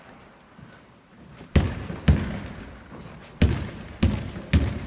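A faustball bouncing on a wooden sports-hall floor: five sharp thuds at uneven intervals, each ringing on in the hall's echo.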